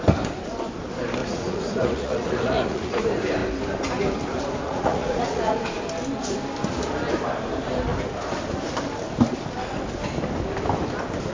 Lübeck airport, check-in hall - waiting line
passengers of three different flights waiting in line for their check-in, talking, moving about their luggage, quieting down their kids.
Lübeck Airport (LBC), Lübeck, Germany, 24 September, 09:28